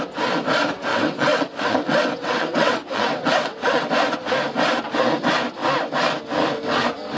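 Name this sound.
handsaw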